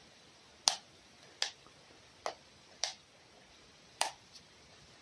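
Five short, sharp clicks at uneven gaps of roughly a second, over a quiet background.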